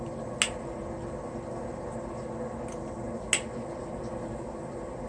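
Two sharp clicks about three seconds apart from hands working a wiring connector and heat-shrink tubing, over the steady hum of a fan and a running washing machine.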